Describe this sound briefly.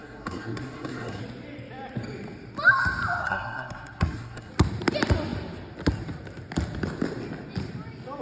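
Basketballs bouncing on a hard gym floor: scattered thuds at irregular intervals, mixed with players' voices and shouts.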